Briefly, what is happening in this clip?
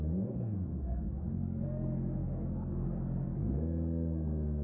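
Honda CBR650R inline-four engine running at a crawl with throttle blips that rise and fall in pitch.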